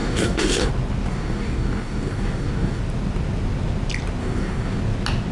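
Eating sounds from a spoonful of soup curry taken off a wooden spoon: a short slurp about half a second in, then two faint clicks later on, over low room hum.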